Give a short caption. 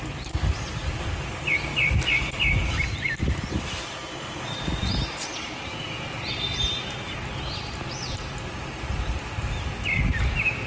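Steady outdoor background noise with a bird calling again and again in quick runs of three or four short chirps. Occasional soft knocks and rustling come from cutting vegetables and handling sprigs of fresh curry leaves.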